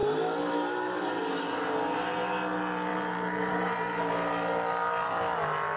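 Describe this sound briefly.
Nitrous-boosted, twin-carburettor tube-chassis drag car making a quarter-mile run at full power.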